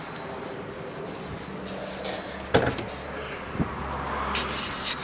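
Low, steady background noise while someone walks round a parked car, with one sharp knock about two seconds in and a fainter one about a second later.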